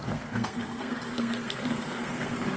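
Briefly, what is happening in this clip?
Hornby OO gauge A4 'Mallard' model locomotive running along the track: a faint steady motor hum with light clicking of wheels on the rails. It runs smoothly on its newly fitted replacement motor.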